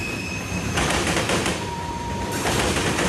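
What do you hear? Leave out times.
Railroad cars rolling past on the track.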